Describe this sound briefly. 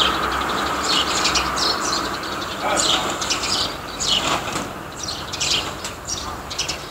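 Pet budgerigar chirping softly: many short, high chirps in quick succession with brief pauses between them, over a faint steady background hum.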